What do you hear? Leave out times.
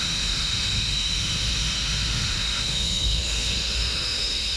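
Zip line trolley wheels running along the steel cable at speed, giving a steady high whine, with wind rushing over the microphone as a low rumble underneath.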